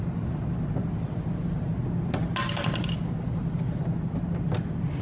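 A screwdriver put down on a concrete floor, its metal shaft clinking and rattling briefly about two and a half seconds in, over a steady low hum.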